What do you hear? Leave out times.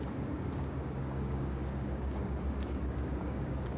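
Steady low mechanical hum over a background of outdoor city noise, with a few faint light ticks.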